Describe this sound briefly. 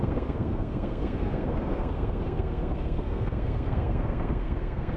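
Vehicle travelling along a road: steady engine and road noise with wind rushing over the microphone, and an engine tone that shifts in pitch now and then.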